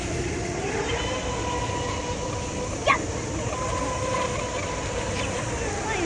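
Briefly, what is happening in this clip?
Radio-controlled model speedboat running fast across a pond, its motor a steady high whine that dips and rises in pitch as it turns.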